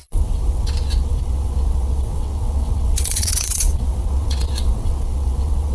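A quick run of sharp ticks from a phone camera's zoom slider as it is dragged up to 10x, with a few fainter short clicks about half a second in and near the end, over a low steady hum.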